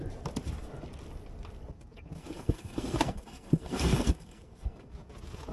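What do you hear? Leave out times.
Cardboard shipping box and foam wrapping rustling and scraping, with a few light knocks, as a foam-wrapped e-bike is handled and shifted in its box.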